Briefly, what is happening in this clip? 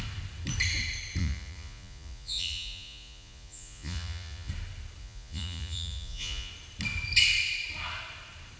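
Basketball dribbled and bouncing on a hardwood gym floor, with irregular thuds and footfalls and many short, high sneaker squeaks, echoing in a large hall.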